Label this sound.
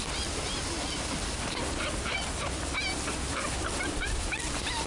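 puppy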